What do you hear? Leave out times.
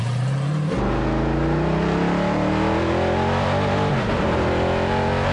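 Pickup truck engine accelerating, rising steadily in pitch.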